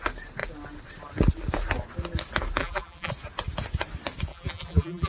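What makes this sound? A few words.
shoes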